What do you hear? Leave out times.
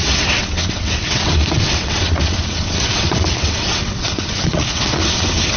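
Dry molded black sand crumbling in gloved hands, a steady gritty crunch of grains falling onto loose sand.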